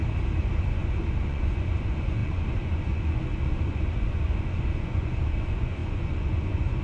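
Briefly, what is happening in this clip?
Steady low rumble inside the driver's cab of an NS VIRM double-deck electric train running along the track, with faint steady humming tones above it.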